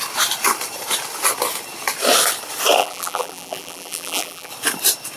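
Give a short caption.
Newborn long-tailed macaque giving short squeaks and whimpers.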